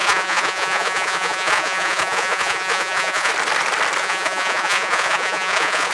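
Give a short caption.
Studio audience applauding steadily.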